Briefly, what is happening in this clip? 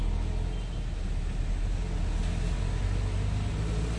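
Steady engine rumble and road noise heard from inside a moving vehicle.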